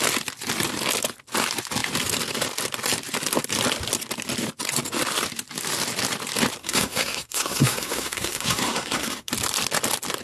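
Bubble-wrapped packages and a plastic poly mailer bag crinkling and rustling as they are handled and packed, in irregular crackly bursts with brief pauses.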